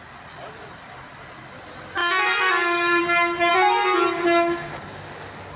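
A vehicle horn sounds loudly for about three seconds, starting about two seconds in, its pitch stepping between two notes partway through, over steady street background noise.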